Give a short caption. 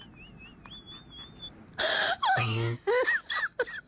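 People laughing in several stretches.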